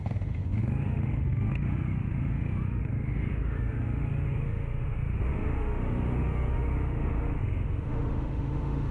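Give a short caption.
ATV (quad bike) engine running under way on a dirt trail, its pitch and loudness rising and easing off several times as the throttle changes.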